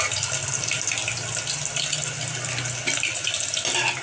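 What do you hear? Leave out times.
Hot oil sizzling and crackling around deep-fried chicken nuggets as they are lifted out with a steel spoon, with the spoon clinking and scraping against the aluminium pot.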